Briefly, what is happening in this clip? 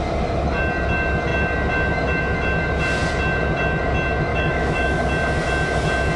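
Diesel freight locomotive's multi-tone air horn sounding a string of long blasts with short breaks between them, over the low rumble of the passing train.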